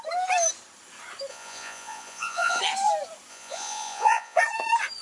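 A dog whining and yelping in high, arching cries, in three spells of calls.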